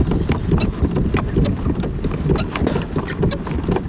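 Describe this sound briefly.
Irregular knocks and rattles from fishing gear being handled aboard a kayak.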